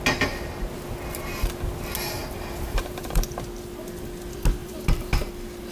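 Light, irregular clicks and taps of a plastic netting needle and flat mesh gauge being handled while net knots are tied, about ten scattered over the seconds, the sharpest few near the end. A faint steady hum runs underneath.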